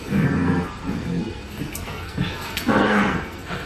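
Two puppies growling in play while tugging on a rope toy. There are several low growls, the longest about half a second in and about three seconds in, with shorter ones between.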